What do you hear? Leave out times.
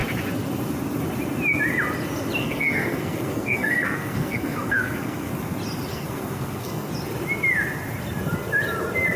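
A songbird singing.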